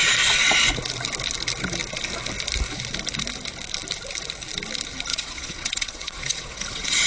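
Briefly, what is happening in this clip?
Scuba diver breathing through a regulator underwater.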